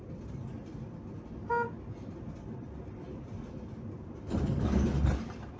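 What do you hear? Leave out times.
Steady road and engine noise inside a moving car.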